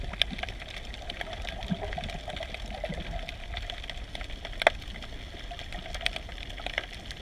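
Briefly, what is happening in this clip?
Underwater ambience heard through the camera housing: a steady hiss thick with constant, irregular crackling clicks, the sound of a shallow rocky reef where snapping shrimp crackle.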